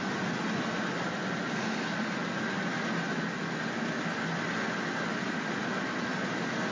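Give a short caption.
Cornflake production-line machinery running: a loud, steady industrial din with a few steady high whining tones above it.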